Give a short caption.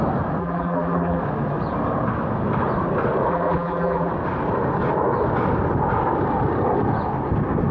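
Indistinct voices over open-air ambience.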